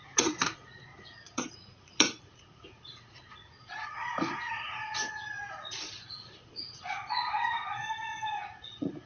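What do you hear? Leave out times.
A rooster crows.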